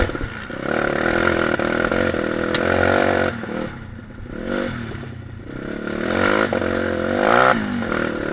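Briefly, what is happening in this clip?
Stomp KZR 140cc four-stroke pit bike engine revving up and falling back again and again as the throttle is opened and shut on a dirt trail. There are occasional knocks and rattles from the bike over rough ground.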